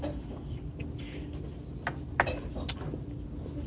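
Restaurant dining-room background noise, a steady low rumble, with two sharp clicks of tableware about half a second apart, around two and a half seconds in.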